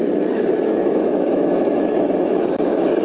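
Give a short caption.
Simulated engine sound from an RC crawler's ESS Dual sound-kit speaker: a steady, loud idling rumble while the truck creeps up a rock.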